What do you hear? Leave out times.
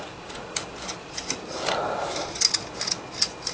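Light, irregular metal clicks and short sliding scrapes as the outer magazine tube of a Marlin Model 1892 .22 lever-action rifle is drawn forward along the inner tube.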